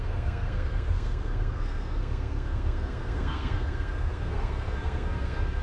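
Semi truck's diesel engine running with a steady low rumble while the tractor-trailer is manoeuvred into its parking spot.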